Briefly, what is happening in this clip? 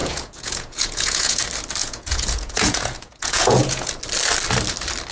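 Clear plastic wrapper on a pack of football trading cards crinkling and tearing as it is ripped open by hand, in a series of rustling bursts.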